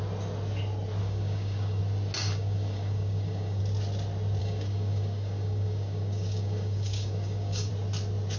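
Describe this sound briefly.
Kitchen scissors snipping pandan leaves.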